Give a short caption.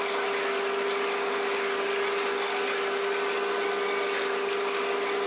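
A woodworking boring machine runs steadily with a held tone as its bit cuts into a wooden block.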